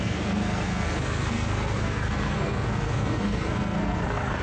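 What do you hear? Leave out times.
Road traffic passing.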